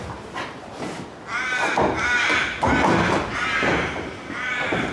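A crow calling, a series of drawn-out, wavering caws repeated about once a second.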